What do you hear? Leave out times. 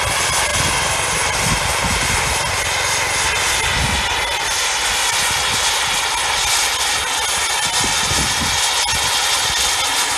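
A Bell 206 JetRanger helicopter flying low and manoeuvring: a steady engine and rotor whine whose pitch slowly rises and falls as it moves about. Gusts of wind rumble on the microphone.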